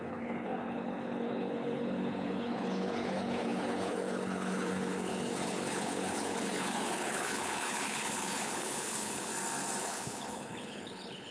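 A motor vehicle passing by: engine and road noise swell about three and a half to four and a half seconds in, then fade away near the end.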